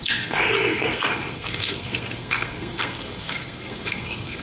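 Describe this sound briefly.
Close-mouthed chewing of buttery lobster meat, with many short wet smacks and lip clicks at an irregular pace.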